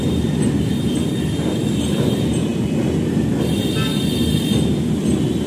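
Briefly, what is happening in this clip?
A train crossing the steel railway bridge overhead, heard from underneath as a steady heavy rumble.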